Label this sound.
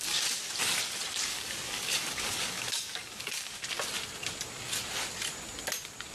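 wood chopping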